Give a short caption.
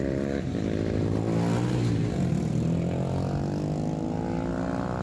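Race motorcycle engines accelerating away one after another, their pitch rising again and again.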